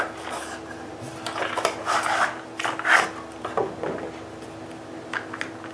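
Cardboard ammunition box being opened and a plastic cartridge tray of brass rounds slid out and set down: papery rubbing and scraping in several bursts, then a few light taps about five seconds in.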